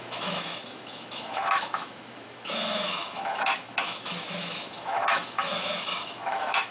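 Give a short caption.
Small electric motors tilting a wooden labyrinth board, whirring in short repeated bursts, with a metal ball rolling and knocking against the wooden maze walls.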